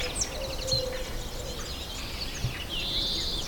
Sound effects > Animals
PORTUGAL MORNING LAKE 5
Some recordings made around sunrise closer to a lake near a forest. Frogs and birds can be heard, Unprocessed recordings made with Zoom recorder